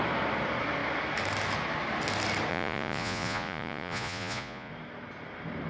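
Stick arc welding on a steel grill: the electrode arc crackles and hisses, fading about four seconds in, with a low hum coming and going.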